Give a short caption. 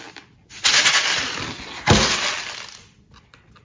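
Filled rubber balloon being handled and cut.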